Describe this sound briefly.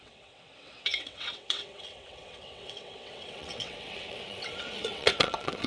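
Glassware and tableware clinking and knocking as a glass jar and glass bottle are handled at the table.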